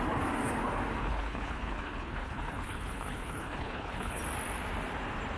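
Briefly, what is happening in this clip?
Road traffic passing through a wide city intersection: cars and a truck go by one after another, each swelling and fading.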